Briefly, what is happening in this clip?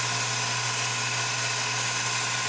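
Small Enco benchtop metal lathe running steadily with a motor hum as its chuck spins, turning down a pop rivet.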